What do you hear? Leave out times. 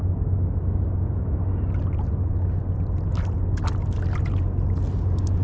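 Water sloshing around a kayak.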